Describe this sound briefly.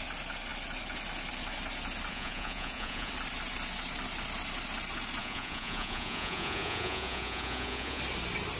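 Diesel engine of a Tata container lorry running at low speed as it turns.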